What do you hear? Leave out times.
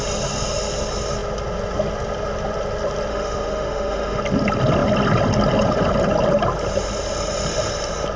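A scuba diver's regulator breathing, heard underwater.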